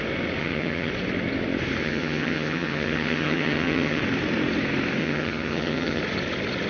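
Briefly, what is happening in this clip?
CH-53E Super Stallion heavy-lift helicopter running steadily, a dense continuous engine and rotor noise.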